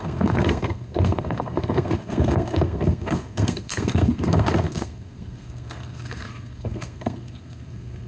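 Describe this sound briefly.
Rapid clicking and clattering of paintbrushes being handled and dropped into a plastic storage bin. It comes in two busy spells with a sparser stretch of odd clicks between.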